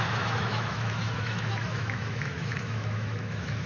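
Live soccer match field sound: a steady low hum and even background noise from the stadium, with a few faint short calls or ball touches from the pitch.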